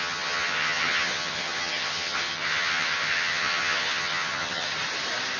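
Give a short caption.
MultiPro LCM 2500 laser cutting machine cutting metal sheet.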